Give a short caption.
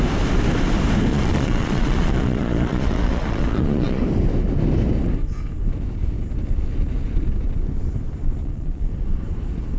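Airflow buffeting the microphone of a camera on a tandem paraglider in flight, a rushing noise that surges and eases in gusts.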